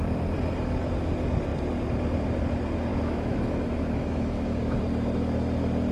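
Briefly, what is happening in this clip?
BMW R1250 GSA's boxer-twin engine running steadily at a constant road speed, with wind and road noise.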